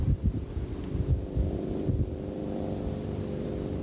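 Wind buffeting the microphone in a few low, irregular gusts, over a steady low hum of several held tones.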